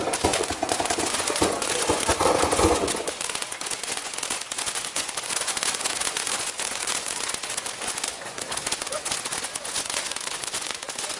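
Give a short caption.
Firecrackers crackling: a dense string of small pops in rapid succession.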